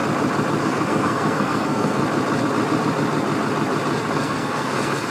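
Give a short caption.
LBZ Duramax 6.6-litre V8 turbo-diesel in a 2007 2500HD pickup being cold-started at −4 °F.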